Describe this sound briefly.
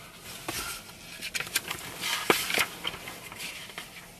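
Pages of a paper booklet being leafed through by hand: scattered soft rustles and page flicks.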